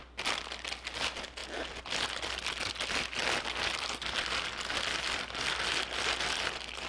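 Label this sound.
plastic bag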